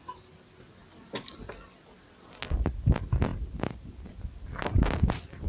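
A few faint clicks, then from about two and a half seconds in a run of sharp knocks over a low rumble: handling noise and footsteps as the phone is carried.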